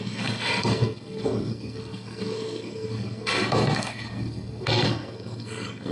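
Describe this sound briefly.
Metal spoon scraping and clinking against ceramic plates while serving stew and broth onto rice, in a few short bursts, with one sharp clink late on.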